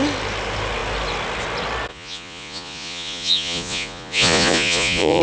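BMX bike on concrete paving: tyres rolling and a cluster of loud clattering impacts as the bike hops and lands, about four seconds in. A brief loud wavering tone follows near the end.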